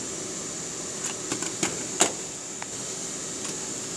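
Scattered sharp plastic clicks and light knocks as the plastic housing of a Panasonic VF200 inverter is handled and its locking clips are fitted, the loudest click about halfway through, over a steady high hiss.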